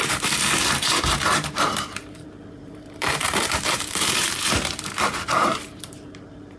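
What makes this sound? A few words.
knife cutting bread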